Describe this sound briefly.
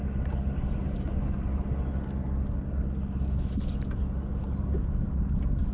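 A boat engine running steadily at an even pitch, with a few faint clicks on top.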